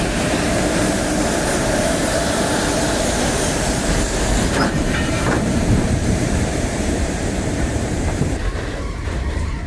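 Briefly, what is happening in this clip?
Two WAG-7 electric freight locomotives passing close by at the head of a heavily loaded freight train, running with a loud, steady hum over the rumble of the wheels.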